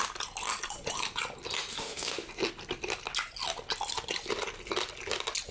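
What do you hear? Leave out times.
Close-up crunching and chewing of green-grape tanghulu: the hard, glassy sugar shell cracking between the teeth in dense, rapid crackles as the candied grapes are bitten and chewed.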